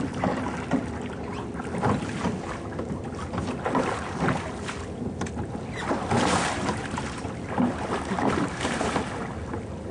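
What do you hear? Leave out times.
Water splashing and sloshing in irregular bursts, like waves lapping against a small boat.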